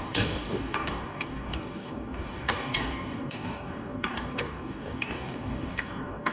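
Irregular metallic clicks and clinks from a socket wrench with a long extension bar being worked on the bolts of a Yamaha Tricity 300 single-cylinder engine during disassembly. The sharpest click comes about three seconds in, and several follow in quick succession near the end.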